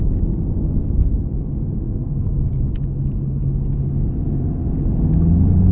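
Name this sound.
car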